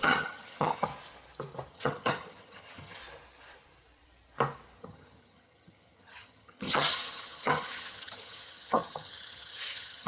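A spatula scraping and knocking against a nonstick frying pan as it is worked under a blueberry pancake. About seven seconds in the pancake is flipped and the raw batter side hits the hot pan with a sudden burst of sizzling that carries on steadily, with a few more spatula knocks.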